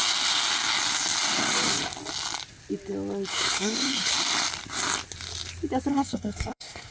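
Batter sizzling on a hot domed iron griddle over a wood fire as it is spread thin; the sizzle stops about two seconds in, and voices follow.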